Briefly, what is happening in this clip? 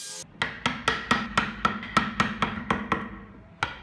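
Handheld rotary tool with a small burr grinding into wood: a steady motor whine over the rasp of the cutting, its pitch shifting between shots.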